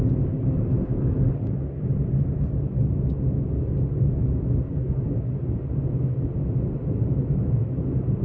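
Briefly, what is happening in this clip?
Engine and road noise heard from inside a moving vehicle at a steady cruising speed.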